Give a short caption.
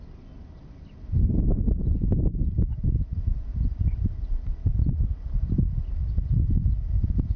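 Wind buffeting the microphone in gusts.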